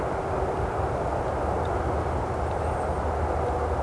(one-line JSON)
{"title": "Fano PU, Italia - tardo pomeriggio", "date": "2013-02-28 19:00:00", "description": "ho parcheggiato a lato della strada. ho messo il registratore settato su surround appoggiato sul tetto della macchina", "latitude": "43.84", "longitude": "12.99", "altitude": "63", "timezone": "Europe/Rome"}